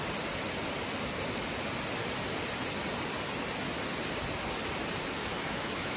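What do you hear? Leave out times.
Wide curtain waterfall pouring over a broad crest and down through rocks into a pool: a loud, steady rush of falling water.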